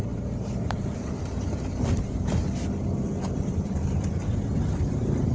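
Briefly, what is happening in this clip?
Car running at a steady speed, heard from inside the cabin: a low engine and road rumble with a faint hum and a few light clicks.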